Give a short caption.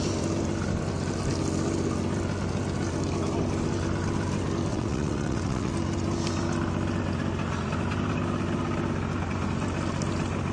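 Boat engine idling steadily with a low, even hum.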